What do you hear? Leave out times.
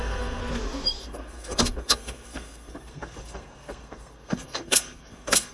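A machine's engine running steadily.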